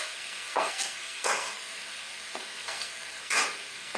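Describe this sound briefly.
Raw chicken pieces frying in a pan with a steady sizzle, while a utensil stirs them, scraping and knocking against the pan about a dozen times at an uneven pace.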